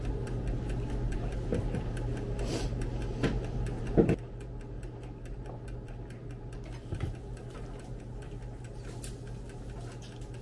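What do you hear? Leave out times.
A wall clock ticking steadily over a low hum.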